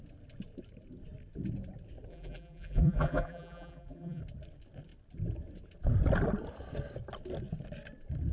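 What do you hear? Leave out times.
A diver's breathing regulator underwater.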